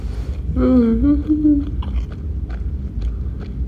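A person chewing food with the mouth closed, giving small wet mouth clicks, with a brief hummed 'mm' of about a second near the start.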